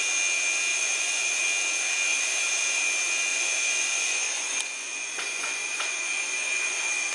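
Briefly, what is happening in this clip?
Electric tattoo machine running steadily as it works ink into skin.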